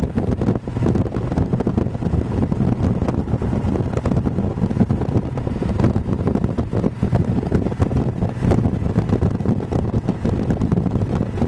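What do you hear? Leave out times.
Motorcycle riding at road speed: steady wind rush over the microphone mixed with the engine's low running noise.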